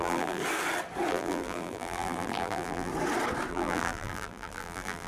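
Skateboard wheels rolling over rough concrete, a continuous gritty rumble broken by a few sharp clacks of the board.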